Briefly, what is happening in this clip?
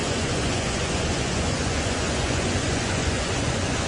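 Small waterfall cascading over rocks.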